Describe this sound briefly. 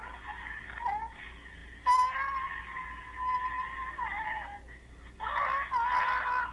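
A high-pitched voice making several drawn-out, wavering calls without clear words.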